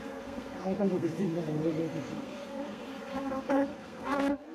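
A dense cluster of honeybees buzzing steadily on the comb. About a second in, a louder buzz wavers up and down in pitch, and near the end there are two short, loud bursts.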